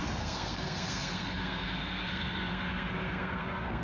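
Diesel locomotives of a Norfolk Southern freight, an EMD SD60E and SD40E, running with a steady low rumble and a held drone. A hiss swells about a second in and fades.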